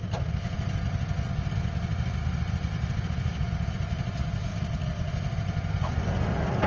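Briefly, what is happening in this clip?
Wood-Mizer LT15 sawmill's gas engine running.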